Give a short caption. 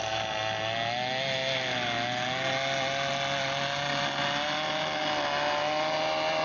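Stihl two-stroke chainsaw running at high revs while cutting through stacked framing lumber, its pitch sagging and recovering under load.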